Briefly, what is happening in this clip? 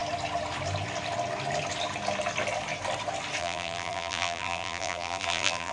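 Water trickling and splashing as it pours from a PVC pipe elbow into the pipe below in a pump-fed hydroponic channel system, with a steady hum underneath.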